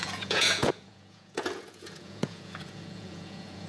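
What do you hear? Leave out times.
Metal clatter and knocks as breaded fried cauliflower is loaded into the wire basket of a Philips air fryer, over a low steady hum.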